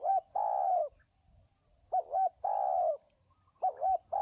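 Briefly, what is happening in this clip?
Spotted dove cooing: a few coos.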